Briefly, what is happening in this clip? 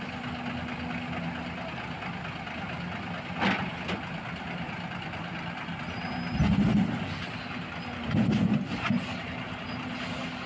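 Heavy diesel machinery running steadily as an excavator works its hydraulic boom to push itself off a truck's flatbed.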